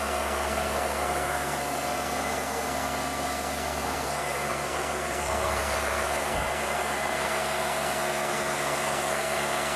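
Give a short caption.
Tormach PCNC 1100 CNC mill running a chamfer/deburr pass on a steel bracket: a loud, steady rushing hiss from the coolant nozzles over the steady whine of the spindle.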